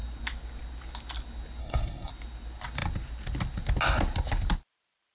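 Computer keyboard typing with mouse clicks: a few scattered single clicks, then quicker runs of keystrokes from about one and a half seconds in as a name is typed.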